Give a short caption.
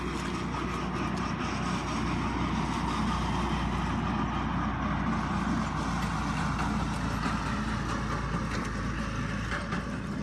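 A hoe chopping and scraping into wet mud and splashing muddy water.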